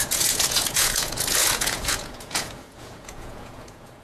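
Foil wrapper of a Bowman Draft baseball card pack being torn open and crinkled by hand: a quick run of crinkles and rips, loudest around one and a half seconds in, dying away after about two and a half seconds.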